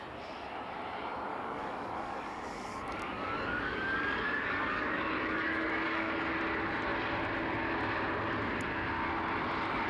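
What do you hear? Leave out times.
Boeing 737-700's CFM56-7B turbofan engines spooling up to full takeoff power.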